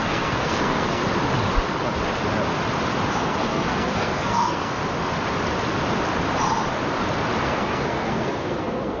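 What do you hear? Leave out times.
Shallow river rapids rushing over rock ledges close to the microphone.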